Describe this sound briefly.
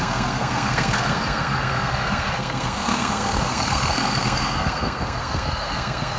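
Truck engine idling steadily, with a thin high whine that shifts a little in pitch now and then, while the service truck's crane is run.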